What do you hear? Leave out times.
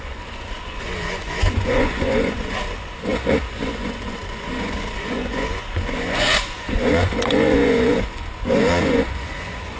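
Dirt bike engine heard from the rider's own bike, revving up and down over and over as the rider throttles and shifts along a rough trail. A few sharp knocks cut through it.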